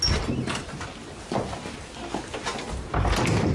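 Door sounds: a sharp latch click with a brief squeak about a third of half a second in, a few lighter knocks, then a louder bang near the end as the door shuts.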